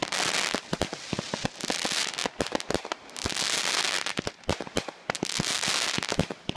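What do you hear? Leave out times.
Aerial fireworks bursting into white crackling stars: sharp pops over dense crackle.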